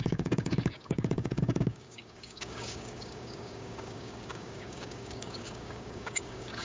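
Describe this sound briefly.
Benchtop belt-and-disc sander running steadily with a low motor hum and a dense sanding hiss as the edge of a leather sheath is pressed to the belt.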